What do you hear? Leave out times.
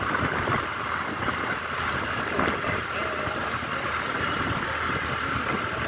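Wind rushing over the microphone of a moving motor scooter, with the scooter's engine and tyre noise running steadily underneath.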